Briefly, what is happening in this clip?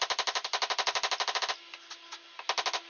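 Hand hammer striking red-hot san mai Damascus steel on a steel block anvil in fast runs of blows broken by short pauses, each blow ringing.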